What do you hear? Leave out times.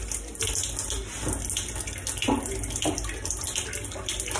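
Soft, sticky white-bread yeast dough being folded and lifted out of a metal bowl with wet gloved hands: irregular wet squishing and sticking sounds.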